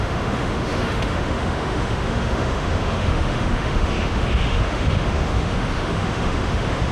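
Steady wind noise on the microphone, with water moving around a man wading in a river as he gathers a cast net.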